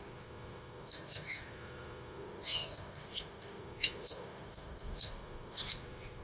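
Computer keyboard keys being typed: light, irregular clicks that come in quick clusters with short pauses between them.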